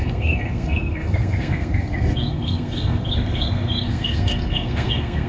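A songbird singing a rapid series of short, down-slurred chirps, about three to four a second. About halfway through, the series shifts to a higher-pitched phrase. A steady low background rumble runs beneath it.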